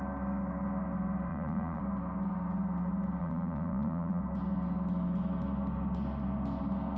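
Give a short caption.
A 38-inch Paiste Earth Year planet gong, tuned to C sharp (136.1 Hz), played with soft felt mallets. It gives a dense, sustained wash of many overlapping tones.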